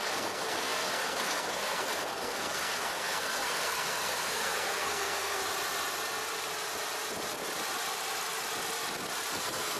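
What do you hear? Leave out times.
Kubota ER587 combine harvester's diesel engine and threshing machinery running under load while it cuts rice.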